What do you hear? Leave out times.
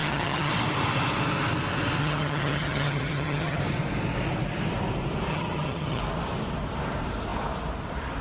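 Jet engines of a Lufthansa widebody airliner at takeoff thrust, roaring as it climbs out overhead.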